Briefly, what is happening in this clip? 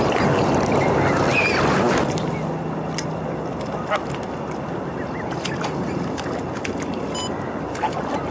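Canada geese at the water's edge giving a few short, soft calls over a steady rushing background.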